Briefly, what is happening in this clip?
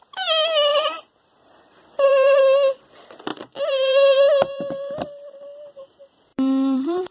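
A child's voice making monster roars and screeches.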